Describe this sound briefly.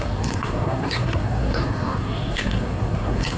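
A person biting into and chewing crunchy food close to a clip-on microphone: a dozen or so short, sharp crunches at irregular intervals.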